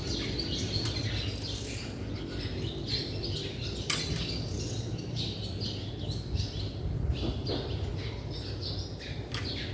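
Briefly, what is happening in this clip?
Birds chirping steadily in the background, with occasional light metallic clicks from hand work at the engine's valve rockers.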